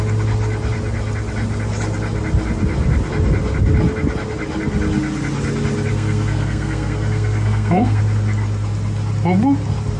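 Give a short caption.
Dogs panting rapidly and steadily over a steady low hum.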